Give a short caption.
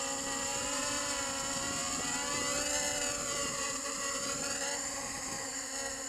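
Realacc GX210 FPV racing quadcopter's motors and propellers running, a steady hum with wavering higher whines that grows louder as the quad comes in close.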